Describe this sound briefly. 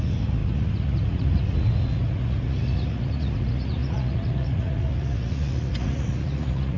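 Steady low wind rumble on the microphone, with faint bird chirps scattered through it.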